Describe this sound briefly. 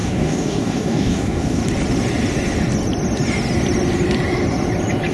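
Outdoor winter ambience: a steady low background rumble with faint, short bird calls now and then.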